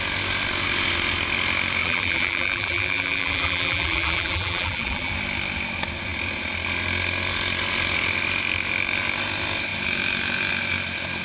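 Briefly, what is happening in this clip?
Stock four-stroke racing kart engine running hard under race load, heard onboard with wind noise over the microphone; its pitch rises and falls a little through the laps.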